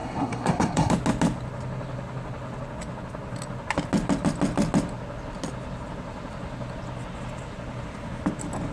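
Small metal tin knocked in two quick runs of about six knocks each, one about a second in and one about four seconds in, while its lid is worked open, then one more knock near the end.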